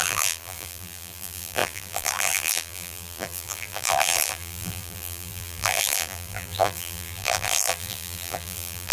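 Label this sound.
revolver cylinder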